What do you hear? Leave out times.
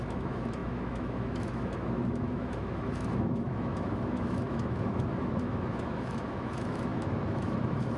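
Car engine and road noise heard from inside the cabin of a hatchback being driven on a race circuit, the engine note rising and falling as the car accelerates and slows.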